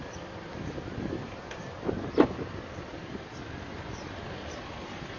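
Outdoor car-park noise, with wind rumbling on the phone microphone, and one sharp thump about two seconds in.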